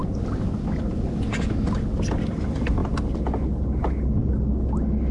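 Small waves lapping against a kayak hull: irregular light plinks and splashes over a low steady rumble.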